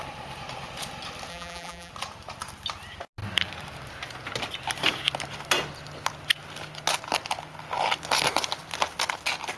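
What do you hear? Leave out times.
Horse's hooves clopping on pavement while a motorcycle passes with a falling hum.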